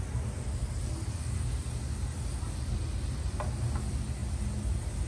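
Chicken stock heating in a frying pan, hissing steadily over a low, steady background rumble. Two light knocks of a wooden spoon against the pan come a little over three and a half seconds in.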